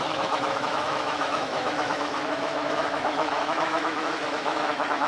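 Steady jet engine noise from a Lion Air Boeing 737 rolling along the runway after landing, mixed with the running engines of motorcycles and a passing car close by.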